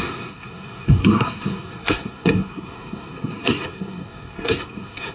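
Ford Super Duty overhead upfitter rocker switches being pressed and clicking, about six sharp clicks at uneven intervals as they are toggled on and off.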